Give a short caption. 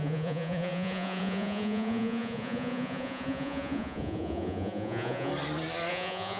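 BMW S1000RR inline-four sportbike engine revving hard, its pitch sweeping up and down several times.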